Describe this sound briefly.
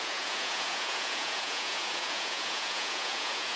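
Waterfall pouring down a rock face.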